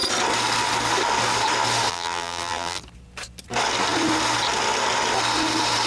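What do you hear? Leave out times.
Mini metal lathe running under a turning cut, a carbide tool taking a light cut on a 2.5-inch mild steel bar to form a shoulder: a steady motor and drive hum with cutting noise, a heavy job for so small a lathe.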